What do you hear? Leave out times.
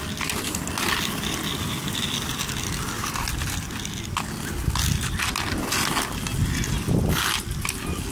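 Handling noise of a hand-held camera being carried: irregular rustling, clicks and knocks over a low rumble.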